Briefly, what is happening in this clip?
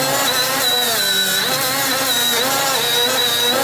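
Milwaukee cordless die grinder spinning a small wire wheel against the steel bracket, cleaning it for welding; its whine wavers in pitch as the wheel loads on the metal.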